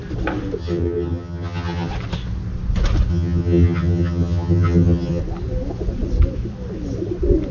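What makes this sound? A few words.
pigeon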